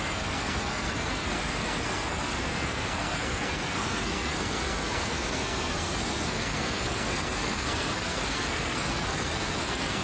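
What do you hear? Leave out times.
Steady rushing of a large waterfall, the 83-metre Montmorency Falls in heavy flow, with no distinct events.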